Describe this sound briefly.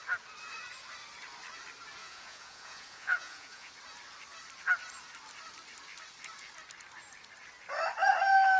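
Farmyard fowl calling.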